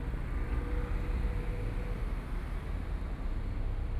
Sec., Jiaoxi Rd., Jiaoxi Township - Walking on the road
Walking on the road, Various shops voices, Traffic Sound
Sony PCM D50+ Soundman OKM II